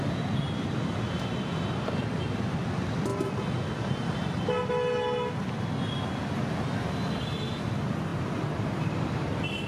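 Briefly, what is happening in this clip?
Steady roadside traffic noise.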